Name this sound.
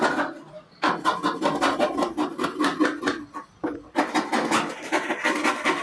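hand tool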